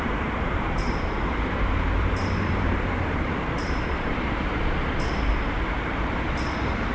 ambient sounds in the former Quelle distribution center